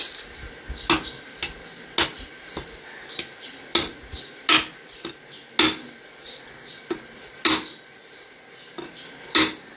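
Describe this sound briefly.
A blade chopping into a coconut.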